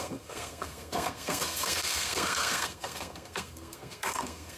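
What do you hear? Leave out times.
Scattered light clicks and taps of small objects being handled on a table.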